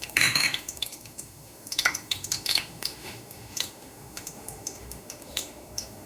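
Green cardamom pods frying in hot desi ghee in a stainless steel saucepan: scattered small crackles and pops, irregular, with a brief louder burst under half a second in as the pods drop into the ghee.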